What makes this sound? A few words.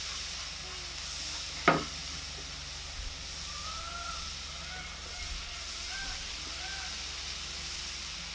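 frying vegetables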